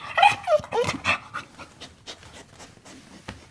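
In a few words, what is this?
dog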